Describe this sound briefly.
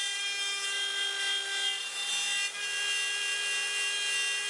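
Home-built CNC router carving a pine board: a steady whine of several tones from the router and its drive motors over a cutting hiss.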